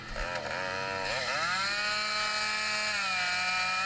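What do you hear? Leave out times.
A steady engine hum.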